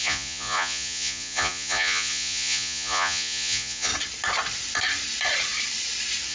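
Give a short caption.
Chopped onions sizzling in oil in a frying pan while a metal spatula stirs and scrapes them, its strokes clicking against the pan at irregular intervals.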